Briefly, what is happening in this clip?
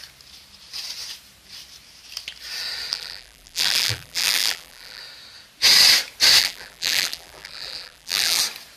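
Sharp puffs of breath blown into an opened laptop to clear out dust.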